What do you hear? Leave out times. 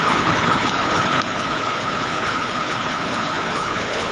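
Heavy hailstorm: a dense, steady rattle of hailstones and rain pelting down, with a thin steady whine underneath.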